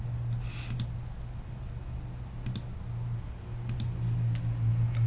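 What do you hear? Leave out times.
A few faint, scattered computer mouse clicks over a low steady hum.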